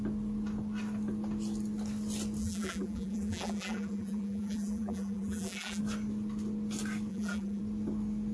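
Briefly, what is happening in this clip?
Scattered soft clicks and taps from a red fox moving about right next to the phone.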